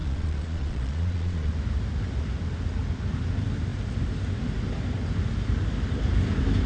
Boriso Nemcovo skveras, Žvėryno sen, Vilnius, Lietuva - Before thunderstorm
The two ponds are separated by a bridge and there are several trees nearby. The ponds are surrounded by residential houses on all sides, a street on one side and a meadow on the other. The meadow is covered with individual deciduous trees.
At the time of recording it was raining lightly, with light winds, thundering at intervals of ~1-1'30min.
Waterfowl with chicks - pochards, mallards, crows, pigeons. Occasional sounds of passing cars, people talking could be heard.
Vilniaus apskritis, Lietuva